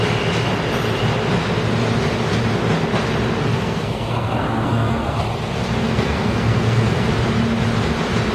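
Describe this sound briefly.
Stainless-steel New York City subway train running along an underground station platform: a steady loud rumble of wheels on rail with a low hum, a faint high motor whine and light clicking over the rail joints.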